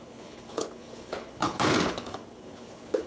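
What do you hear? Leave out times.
Plastic food-storage containers and bins clattering and knocking as they are taken down from a cupboard shelf, in several short clusters of clacks with pauses between.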